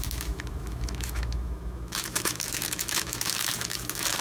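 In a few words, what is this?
plastic bag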